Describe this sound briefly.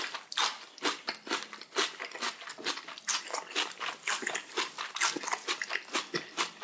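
A person chewing spicy kimchi, a quick steady run of crisp crunching bites.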